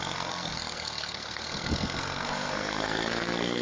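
Motorcycle engine idling steadily, then revving up and rising in pitch as it pulls away, getting louder over the last second or two.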